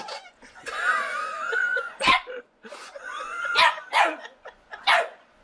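Small dog yapping in about five short, sharp barks, with a longer wavering cry about half a second in.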